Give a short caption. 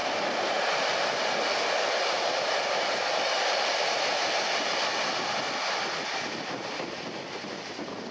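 Freight train of open box wagons behind a Class 66 diesel locomotive passing close by.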